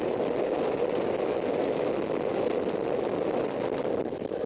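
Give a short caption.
Speed trikes coasting downhill on asphalt: a steady, loud rolling rumble of their wheels, hard plastic rear wheels among them, on the road surface.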